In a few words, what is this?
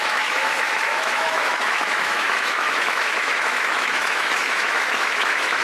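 audience applause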